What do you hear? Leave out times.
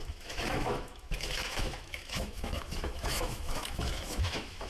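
Cardboard shipping box being slit open with a utility knife and its flaps pulled back: continuous, irregular crackling, tearing and crinkling of cardboard, paper tape and plastic stretch wrap.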